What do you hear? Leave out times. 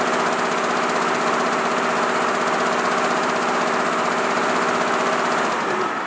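MAYA dual-needle multi-head embroidery machine running, its needles stitching in a fast, dense rhythm over a steady motor whine that shifts pitch now and then.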